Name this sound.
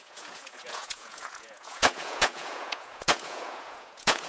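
handgun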